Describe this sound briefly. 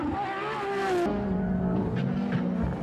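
Rally car engines at full throttle approaching on a tarmac stage, the engine note rising and falling with revs and gear changes.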